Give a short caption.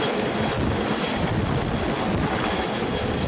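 Sikorsky S-61 helicopter's rotor and twin turboshaft engines running loud and steady.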